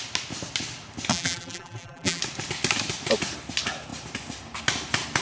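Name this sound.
paintball marker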